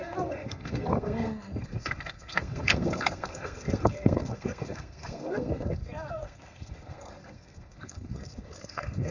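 Footfalls on packed dirt, from people walking and dogs running, with indistinct voices and short wavering vocal sounds at times.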